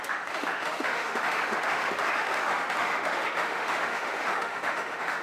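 Audience applauding: many hands clapping at once, breaking out just after the start and holding steady.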